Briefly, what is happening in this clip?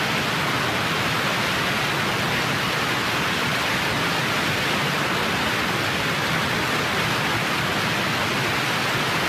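Steady rushing wind over the onboard camera microphone of a Mini Talon fixed-wing FPV plane in flight, with no distinct motor tone.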